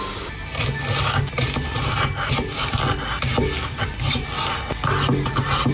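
Kitchen knife chopping a Japanese long onion (negi) on a wooden cutting board: quick, irregular taps of the blade through the onion onto the wood, starting about half a second in, with one louder strike about four and a half seconds in.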